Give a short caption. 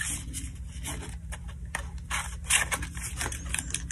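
A sheet of paper being folded and creased by hand, squash-folding a flap flat: faint, irregular crinkling and rustling.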